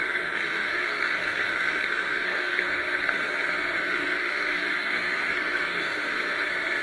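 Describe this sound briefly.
Realistic DX-200 shortwave receiver hissing with steady static through its speaker as it is tuned toward the 40-meter band, with no station coming through. It is the heavy HF noise of poor band conditions, which the owner thinks may come from dry weather and static in the air.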